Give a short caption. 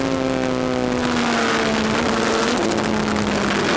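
Turbocharged Kawasaki ZX-10R inline-four motorcycle engine in an MK Indy kit car, driven hard, its pitch rising and falling again and again as it revs and eases off.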